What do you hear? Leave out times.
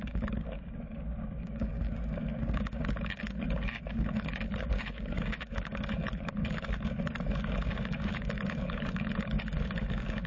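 Mountain bike riding noise picked up by a bike-mounted GoPro Hero2: a loud, steady low rumble with constant fast rattling as the tyres roll over a rocky gravel track.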